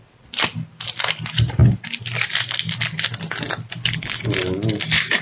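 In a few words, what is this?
card pack wrapper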